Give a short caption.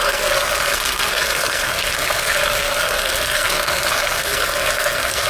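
Steady rain hiss picked up by a trail camera's microphone, with faint scattered drop ticks.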